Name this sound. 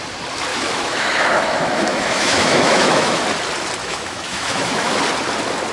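waves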